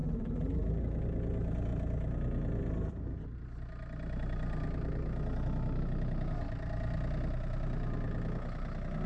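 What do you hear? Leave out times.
John Deere compact tractor engine running as the tractor drives with a round hay bale on its front loader.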